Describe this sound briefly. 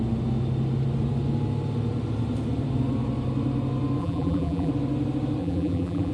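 Mercedes-Benz OM906 LA inline-six turbodiesel of a Citaro O530 bus, heard from the engine bay: running steadily.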